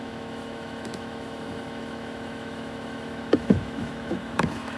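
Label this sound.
cooling fan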